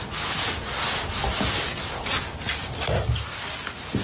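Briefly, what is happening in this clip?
Flat floor mop with a disposable cleaning sheet sliding over a wood-look laminate floor in steady rubbing strokes.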